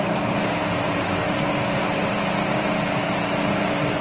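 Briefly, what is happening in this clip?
Steady hum inside an MTR Island Line M-train car, with a few steady tones that neither rise nor fall over a wash of running and ventilation noise.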